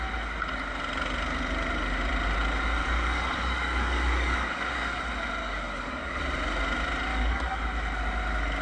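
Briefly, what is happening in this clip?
Rental go-kart's engine running under the driver, heard from a camera mounted on the kart, its pitch rising and falling as the throttle is worked through the corners. A heavy low rumble lies under it throughout.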